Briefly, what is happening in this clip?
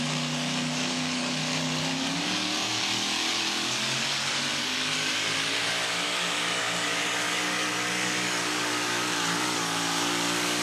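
Engine of a super modified four-wheel-drive pulling truck running flat out under load down the track, its pitch climbing and holding high.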